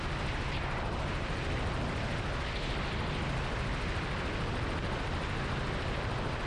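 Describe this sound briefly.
Steady drone of a Robinson R44 helicopter in flight, its rotor and piston engine heard from inside the cockpit, with a strong low rumble under an even rushing noise.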